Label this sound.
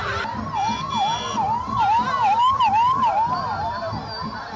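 siren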